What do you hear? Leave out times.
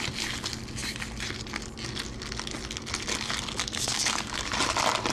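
Foil Topps Chrome card-pack wrappers crinkling and crumpling in the hands, in irregular crackles, as packs are opened.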